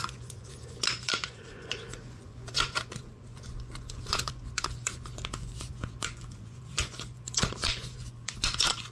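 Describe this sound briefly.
Irregular metal clicks and clanks as a new furnace blower motor and its mounting bracket are handled and fitted together by hand, with plastic sheeting crinkling.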